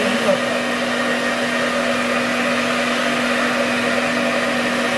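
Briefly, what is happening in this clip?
Handheld hair dryer running steadily, blowing to set the spritz sprayed over a glued hair track.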